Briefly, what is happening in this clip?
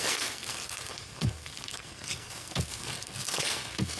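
Close rustling and crackling of dry leaves and grass being pushed through by hand.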